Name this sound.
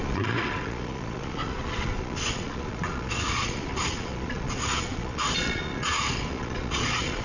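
spiralizer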